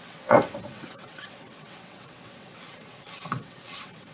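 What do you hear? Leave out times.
A paintbrush spreading liquid finish over a wooden board.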